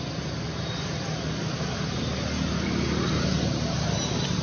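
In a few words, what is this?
background rumble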